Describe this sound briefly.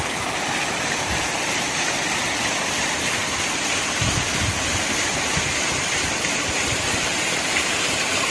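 2 hp four-paddle wheel aerator turning at about 120 rpm, its paddles churning and splashing pond water in a steady rush.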